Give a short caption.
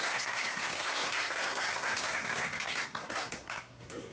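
Audience applauding.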